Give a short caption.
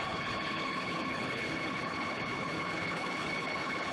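Israel Railways double-deck passenger train running in along a station platform: a steady rumble of wheels on rail with a continuous high-pitched squeal of several tones over it.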